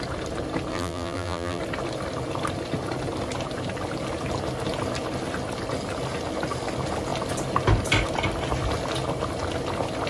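Thick beef ragu simmering in a pot on the stove: a steady bubbling with scattered small pops, and a few louder light clicks.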